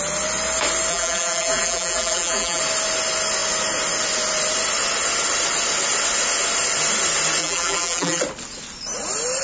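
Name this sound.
drill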